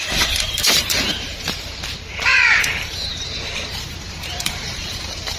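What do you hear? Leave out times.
Bird calls outdoors.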